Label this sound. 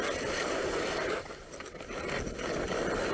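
skis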